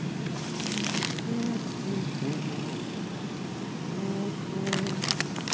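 Newspaper pages rustling, once about half a second in and again near the end, over faint, muffled background voices.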